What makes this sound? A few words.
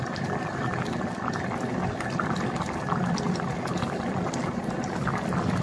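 frying food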